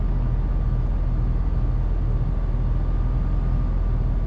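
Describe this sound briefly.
Houseboat motor running steadily: a deep, even drone with a thin steady whine above it.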